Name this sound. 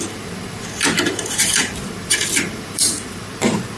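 SFP module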